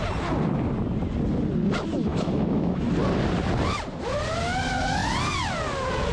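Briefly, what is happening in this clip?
GEPRC Mark5 FPV quadcopter's brushless motors whining, the pitch rising and falling with the throttle as it swoops, over a steady low rumble of wind noise.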